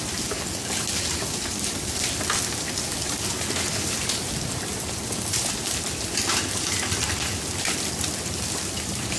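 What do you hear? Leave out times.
Ice-coated trees and branches shedding ice: a steady crackling hiss with many small sharp ticks and clicks of ice pieces dropping and breaking.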